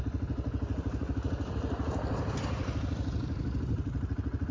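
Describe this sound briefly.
ATV engine running while driving over a gravel dirt track, with rushing wind noise and rattling over the rough ground.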